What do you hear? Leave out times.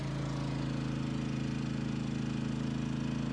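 Cummins 4500 inverter generator's engine running under about 2200 watts of load.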